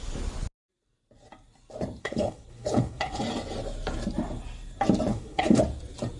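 Wooden spoon stirring and scraping food in an earthenware pot, in irregular strokes about once or twice a second. About half a second in, the sound cuts out completely for half a second before the stirring starts.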